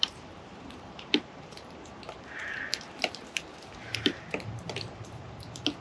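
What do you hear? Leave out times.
Sparrow chicks pecking at food.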